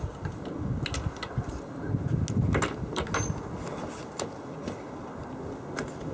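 Scattered light clicks and knocks of a Stryker StrykeZone 380 crossbow being handled and lifted, busiest about two and a half seconds in.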